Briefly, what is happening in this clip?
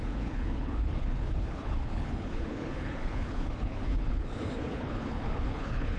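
Rolls-Royce Trent 1000 jet engines of a Boeing 787-8 airliner running at taxi power as it turns onto the runway.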